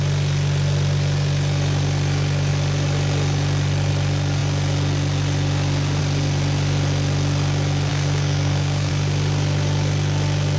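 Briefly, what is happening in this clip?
Engine of a 520-SC Snow Chucker running at a steady, even pitch while the machine is ridden along, heard close to its upright exhaust stack.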